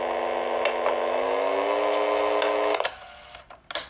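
The speaker of a Sony M-2000 microcassette transcriber gives a steady, pitched drone for about three seconds, which cuts off with a sharp click. A second click of a control button follows about a second later.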